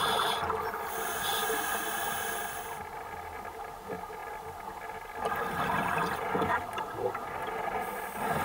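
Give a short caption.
Scuba diver breathing through a regulator underwater.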